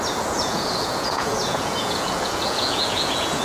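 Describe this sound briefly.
Outdoor woodland ambience.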